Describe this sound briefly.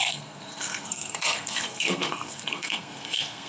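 Metal ladle scraping and clinking against an aluminium kadai as peanuts are stirred and tossed in hot oil.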